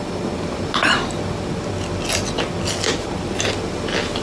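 A crisp bite into a raw bell pepper strip about a second in, then a few fainter crunches as it is chewed.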